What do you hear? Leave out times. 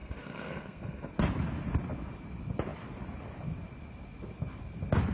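Aerial fireworks shells bursting in a public display.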